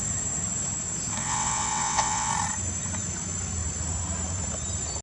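Outdoor ambience: a steady high-pitched insect buzz over a low rumble, with a brief hum about one and a half seconds in and a single click. It all cuts off suddenly near the end.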